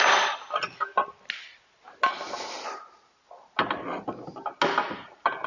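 Metal knocks and clacks as a camper jack leg is handled and its hook plate is offered up to the quick-release bracket on the camper wall, with a short rustle about one and a half seconds in and a run of knocks near the end.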